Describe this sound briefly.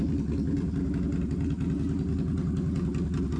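ATV engine running steadily, a dense low pulsing that holds an even pitch and level throughout, with no clear revving.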